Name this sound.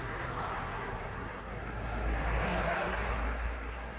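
road traffic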